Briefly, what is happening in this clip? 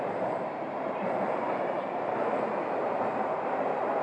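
Toei 12-000 series linear-motor subway train running, a steady rush of wheel and rail noise that grows slowly louder.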